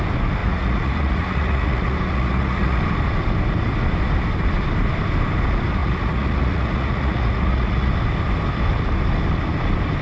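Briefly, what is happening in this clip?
KTM 1090 Adventure motorcycle's V-twin engine running steadily on the move, under a thick, even rushing noise.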